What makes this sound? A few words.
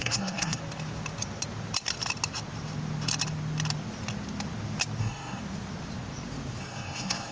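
beer can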